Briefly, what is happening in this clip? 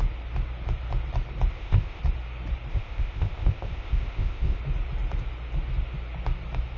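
Foam sponge dabbing acrylic paint onto a stencilled canvas.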